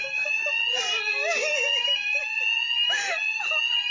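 Hotel fire alarm sounding one continuous high tone, with a woman's voice giving short cries and laughs over it.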